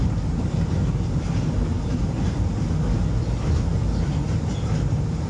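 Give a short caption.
Moscow monorail train heard from inside the car as it runs along the elevated beam: the steady low rumble of its rubber-tyred running gear.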